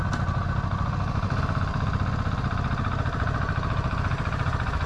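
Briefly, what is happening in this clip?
Motorcycle engine idling steadily with a fast, even beat.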